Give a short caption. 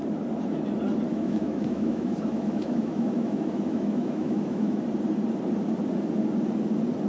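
Walter M601E turboprop engines and five-blade propellers of a Let L-410 twin turboprop running steadily at low power while the aircraft taxis, heard from inside the cabin as a loud, even drone.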